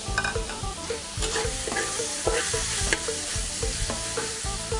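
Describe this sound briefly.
Raw eel pieces frying in hot oil and red curry paste in a metal wok, sizzling steadily, while a metal spatula stirs them with repeated scrapes and knocks against the pan.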